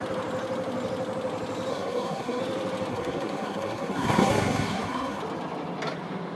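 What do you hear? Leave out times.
Suzuki SW-1 motorcycle heard from the rider's seat: first running on the road.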